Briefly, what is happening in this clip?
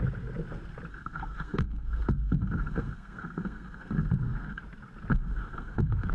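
Canoe on fast, flood-swollen creek water: the current rushing along the hull, with irregular splashes and sharp knocks from paddle strokes over a steady low rumble.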